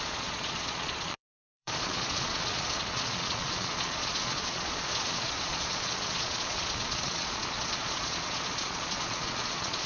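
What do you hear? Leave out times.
Heavy tropical rain falling steadily on a wet paved street, an even, unbroken hiss of rain.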